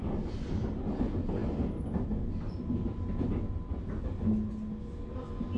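Limited express train running at speed, heard from the vestibule between cars: a steady loud rumble of wheels on the rails with a faint steady whine above it.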